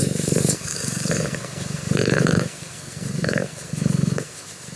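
Domestic long-haired cat purring close to the microphone: a low, fluttering purr that swells and fades with each breath in and out, about once a second.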